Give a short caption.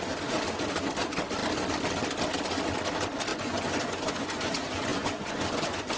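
Front-loading washing machine shaking violently in an unbalanced high-speed spin, its door flapping loose, making a loud continuous clatter of rapid knocks and rattling.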